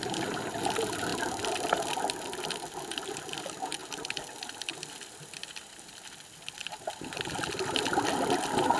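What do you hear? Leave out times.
Scuba diver breathing through a regulator underwater.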